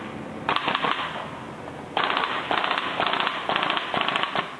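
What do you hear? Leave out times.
LA Studio gas-blowback M4A1 airsoft rifle firing rapid bursts of shots, each shot a sharp crack with the bolt cycling.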